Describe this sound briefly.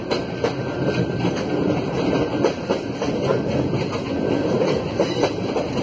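Passenger coach of a moving train, heard from its open doorway: the wheels clatter irregularly over the rail joints over a steady rushing rumble of the running train.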